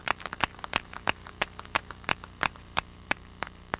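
Scattered hand clapping from a small audience, a few sharp claps a second, thinning out and stopping near the end.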